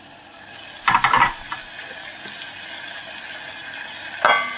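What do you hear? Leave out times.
Balsamic vinegar and tomato sauce bubbling and popping with many small sharp pops as it reduces in a stainless steel saucepan, while a spatula stirs and scrapes the pan.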